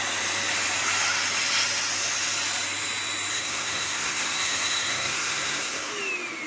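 Eureka Forbes 800 W handheld vacuum cleaner running steadily as its hose nozzle sucks dust off a table edge: a loud rushing air noise with a steady high motor whine. Near the end the whine falls in pitch, and the sound then cuts off abruptly.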